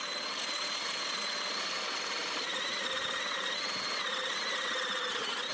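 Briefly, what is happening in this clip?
Handheld power drill whining steadily as a 1½-inch spade bit bores a hole into a wild cherry log, throwing wood chips.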